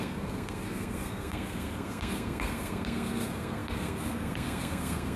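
Chalk writing on a chalkboard: a series of sharp taps and short scratches, roughly two a second, as letters are formed, over a low steady room hum.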